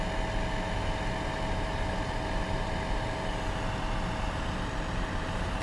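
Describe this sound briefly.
Keys jangling in the ignition of a 2013 GMC Sierra 1500 pickup.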